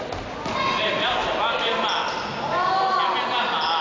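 Youth basketball game in an indoor gym: a basketball bouncing on the court and sneakers squeaking as players run, under children shouting.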